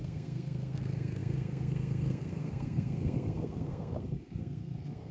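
Road traffic: a motor vehicle's engine running with a low hum as it passes. It grows louder toward the middle and dips briefly about four seconds in.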